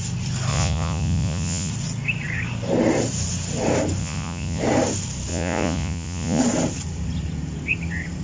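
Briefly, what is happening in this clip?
Hands sweeping and rubbing through dry, gritty sand and fine gravel, a scratchy hiss with each stroke, repeated many times, over a steady low rumble.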